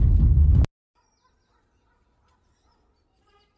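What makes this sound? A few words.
car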